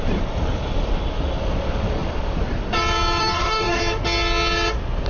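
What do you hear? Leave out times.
Steady low wind and road rumble from a motorcycle moving at speed.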